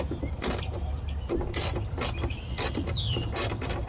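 Hand ratchet on a socket extension clicking in short, irregular strokes as a bolt is loosened and turned out. The two loudest clicks come in the first second.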